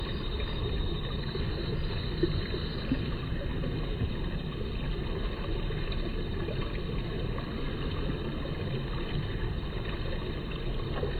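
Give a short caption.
Steady low outdoor background rumble with no distinct events and no bird calls.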